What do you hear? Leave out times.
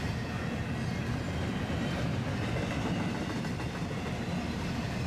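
Union Pacific double-stack freight train rolling past close by: a steady, loud rumble with the clatter of the cars' wheels on the rails, unbroken throughout.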